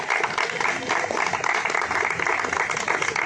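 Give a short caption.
A group of people clapping their hands, fast and dense, throughout.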